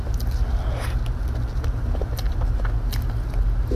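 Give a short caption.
Eating a soft cream cake with a plastic spoon: small scattered clicks of the spoon and mouth sounds of biting and chewing, over a steady low rumble that is the loudest thing throughout.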